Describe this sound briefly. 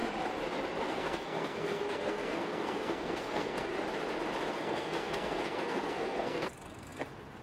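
New York City subway train pulling out of a station.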